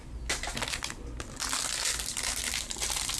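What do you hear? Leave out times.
Plastic wrapper of a Freddi Dark Dolcetto mini cake crinkling on and off as it is handled and opened.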